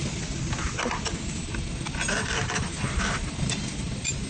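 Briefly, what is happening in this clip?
Light metallic clicks and clinks of a hex key working the steel disc brake rotor bolts on an e-bike hub motor, scattered irregularly over a faint low hum.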